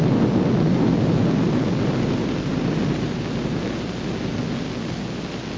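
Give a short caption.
Atomic bomb tower-shot detonation.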